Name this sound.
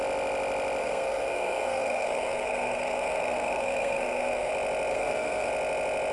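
air compressor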